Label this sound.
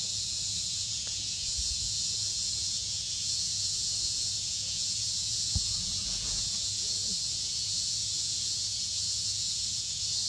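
insects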